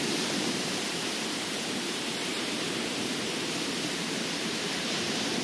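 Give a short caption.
Sea surf washing onto a sandy beach.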